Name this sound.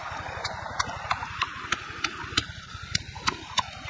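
mortar and pestle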